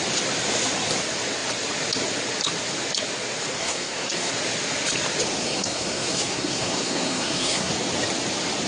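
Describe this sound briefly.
Steady rushing of a flowing stream.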